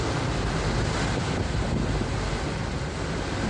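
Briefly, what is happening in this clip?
A boat under way: a steady rush of wind on the microphone and water churning in the wake alongside the hull, over a low rumble.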